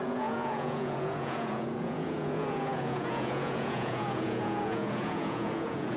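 Several IMCA Modified dirt-track race cars' V8 engines running hard together, their overlapping engine notes rising and falling as the cars race past.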